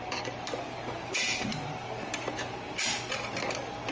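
A large steel snap ring clinks and scrapes against the Turbo 350's aluminium case as it is worked by hand into its groove under the anti-clunk spring. There are a string of irregular metallic clicks, with two louder clanks about a second and a half and two and a half seconds in.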